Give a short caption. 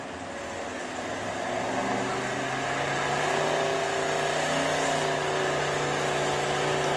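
Gas engine of a late-1970s Chevrolet 4x4 pickup pulling a weight sled at full throttle.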